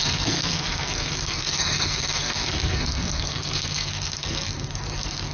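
Dosa batter sizzling on a hot tawa as the back of a ladle spreads it thin: a steady hiss that slowly fades.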